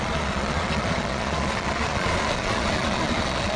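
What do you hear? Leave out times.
Cat dump truck's diesel engine running with a steady low note as the truck pulls an end-dump trailer past.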